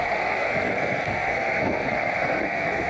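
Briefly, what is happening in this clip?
Steady rush of wind over a helmet-mounted camera's microphone while riding a road bike at speed.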